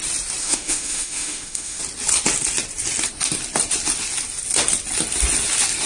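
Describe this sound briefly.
Plastic bubble wrap crinkling and rustling as it is handled and cut open with scissors, with irregular sharp crackles and snips.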